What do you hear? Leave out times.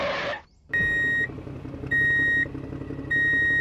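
A small single-cylinder tractor engine starts with a few short sputters.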